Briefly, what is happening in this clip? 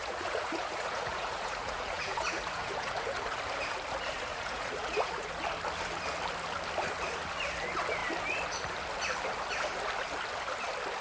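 Steady rush of a rocky forest stream and small waterfall, with scattered brief high chirps over it.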